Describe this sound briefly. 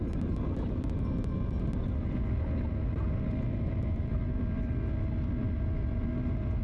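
Airliner jet engines running at high power, heard from inside the passenger cabin during takeoff: a loud, steady rumble with faint steady engine tones over it.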